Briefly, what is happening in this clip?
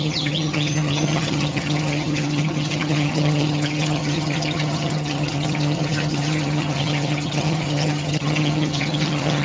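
Kitchen tap running, water splashing onto a piece of salt-cured pork and hands in a stainless steel sink as the dry cure is rinsed off.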